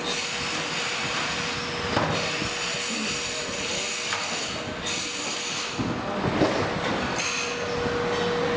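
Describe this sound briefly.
Steel grill grates and racks being handled in a custom barbecue pit: metal scraping and sliding, with a few sharp clanks, over a steady hum.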